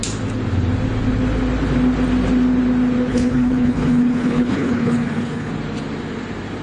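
Jasic TIG200P AC/DC inverter welder switched on and idling: its cooling fan runs with a steady electrical hum. A few light clicks come as the panel controls are worked.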